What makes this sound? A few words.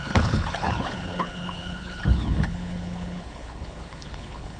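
boat motor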